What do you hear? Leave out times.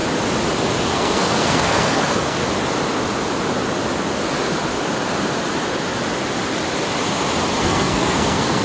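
Sea surf breaking and washing up the beach.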